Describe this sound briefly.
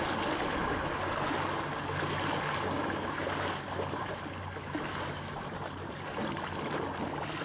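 Small sea waves washing and splashing against a stony shore, swelling and easing in turn.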